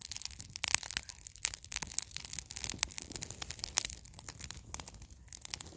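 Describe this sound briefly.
Split-log campfire crackling, with frequent sharp pops.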